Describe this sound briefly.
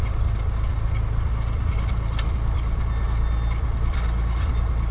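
Light single-engine propeller plane's piston engine running at low power while taxiing, heard from inside the cockpit, with scattered rattles and knocks from the airframe rolling over rough dirt ground.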